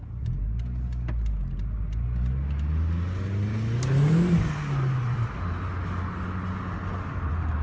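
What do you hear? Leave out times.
Cabin sound of a Vauxhall Zafira GSi driving: the engine note rises under acceleration and drops at a gear change, over a steady road hum.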